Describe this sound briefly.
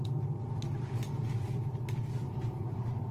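Steady low rumbling hum inside a small metal room, with a few faint clicks scattered through it.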